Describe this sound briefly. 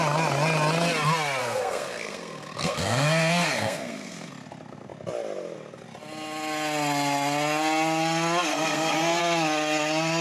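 Two-stroke chainsaw bucking a large trembesi (rain tree) log.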